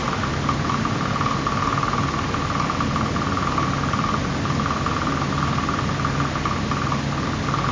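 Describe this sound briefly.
Steady hum of lab equipment running, with a thin, constant high whine over a low drone and no other events.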